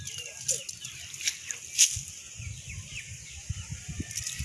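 A wet cast net rustling and clicking as it is handled and gathered up, with a sharp click about two seconds in. Short bird chirps can be heard in the background.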